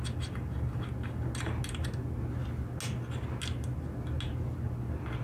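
Light, irregular metal clicks and ticks of small machine screws and a stake pocket being handled and threaded by hand into an aluminum car side, over a steady low hum. Two sharper clicks come just before the end.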